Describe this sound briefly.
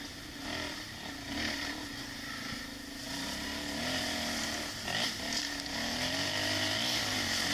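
Dirt bike engines revving up and down as they ride along a trail.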